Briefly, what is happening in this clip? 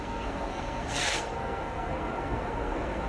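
Class 66 diesel-electric locomotive, with its two-stroke V12 diesel, approaching slowly at the head of a train of engineers' wagons.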